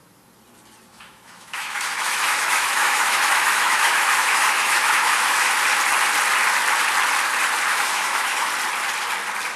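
A large audience applauding. It breaks out suddenly about two seconds in, after a moment of near silence, holds steady, and eases slightly near the end.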